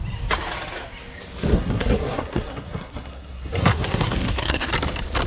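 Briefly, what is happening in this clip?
Hands rummaging through rubbish in a wheelie bin: plastic bags rustling and crinkling while bottles and containers knock and clink against one another in quick, irregular strikes.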